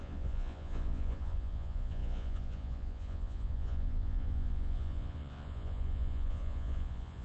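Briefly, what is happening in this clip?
Diesel engine of a Case crawler excavator working under load as it digs gravel and swings to load an articulated dump truck, with the truck's engine also running.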